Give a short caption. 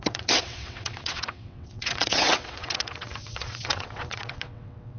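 Paint spraying in short hissing bursts.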